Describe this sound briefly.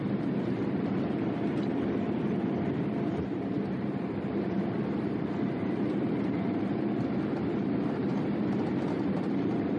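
Steady rumble of a Boeing 787-8's Rolls-Royce Trent 1000 turbofans heard inside the cabin as the airliner rolls along the runway, with a faint steady whine over it.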